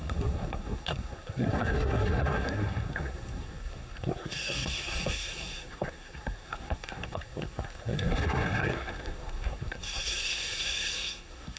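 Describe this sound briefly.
Scuba diver breathing through a regulator underwater.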